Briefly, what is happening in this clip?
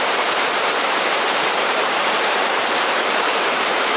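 Steady rush of a shallow, fast-flowing upland river breaking around boulders in rocky pocket water.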